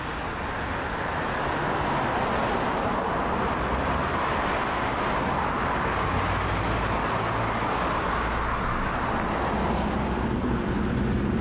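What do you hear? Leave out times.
Steady city street traffic.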